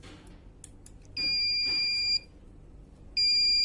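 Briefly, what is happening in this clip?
Error buzzer of a Juki DDL-8700 industrial sewing machine's control box sounding E924.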